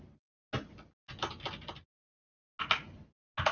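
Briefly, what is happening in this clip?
Typing on a computer keyboard: short runs of keystrokes with brief pauses between them as a search query is typed.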